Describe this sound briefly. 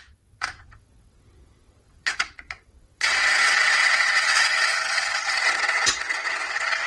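Small clicks and taps of a diecast model car being handled, its opening doors and hood moving.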